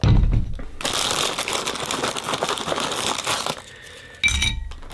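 Foil inner bag of a box of Shapes crackers crinkling as the crackers are shaken out, with a low thump as it starts and a clink on the plate about four seconds in.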